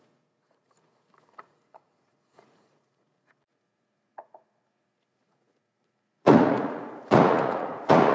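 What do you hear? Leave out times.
Paper rustling and crinkling in several bursts as a paper sample catch tray is folded.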